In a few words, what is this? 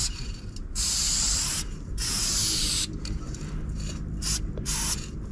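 spray can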